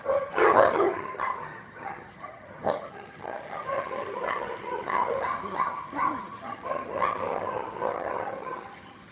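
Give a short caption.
A dog barking over and over, in runs with brief pauses.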